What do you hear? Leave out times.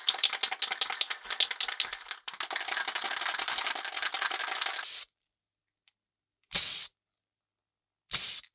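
Aerosol can of clear coat: its mixing ball rattles rapidly as the can is shaken.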